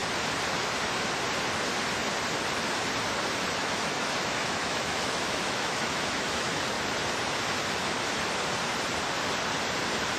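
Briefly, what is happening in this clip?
Big whitewater rapid at high flow, around 46,000 to 63,000 cfs: a steady, dense rushing of crashing water that does not let up.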